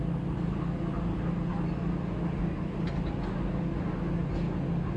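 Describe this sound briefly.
Cable car (teleférico) running: a steady low mechanical hum with a constant drone and a few faint clicks.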